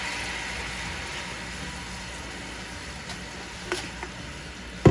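Honey syrup sizzling and bubbling in a hot stainless saucepan, a steady hiss. A light click about four seconds in and a louder knock near the end, from the spoon and utensils against the pan.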